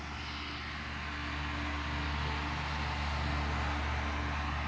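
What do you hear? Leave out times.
Old Lennox outdoor air-conditioner condenser unit running in cooling mode, still working fine: a steady low hum under the rush of air from its four-blade top fan.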